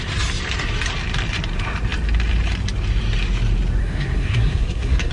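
Close-miked eating: chewing with scattered crackles and clicks, over the steady low hum of a car's interior.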